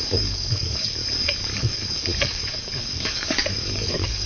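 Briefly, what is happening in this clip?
Peccaries feeding on fallen fruit: short, irregular low grunts and chewing noises, over a steady high-pitched insect chorus.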